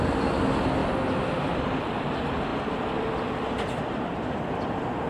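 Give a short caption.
Road traffic going by.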